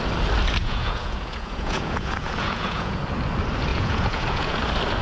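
Wind rushing over the camera microphone and tyres rumbling over a dirt trail as a Canyon Spectral:ON electric mountain bike descends at speed, with a few sharp knocks from the bike over bumps about a half and one and a half seconds in.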